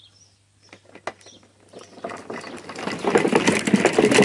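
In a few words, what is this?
lawn mower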